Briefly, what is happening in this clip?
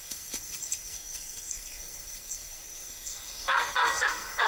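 Baboon barking.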